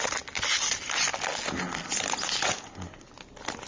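Foil wrapper of a trading-card pack crinkling and tearing as it is ripped open, with one sharp loud rip about two and a half seconds in, then a few fainter crinkles.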